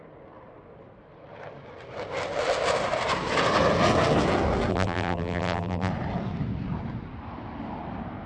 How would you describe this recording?
two Mirage fighter planes are coming and going above our heads at high speed making everything vibrate, tearing the air into these saturated sounds.